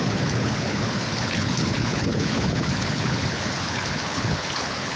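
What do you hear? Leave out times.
Steady moderate rain with rolling thunder.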